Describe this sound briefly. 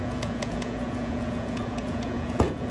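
A steady low hum throughout.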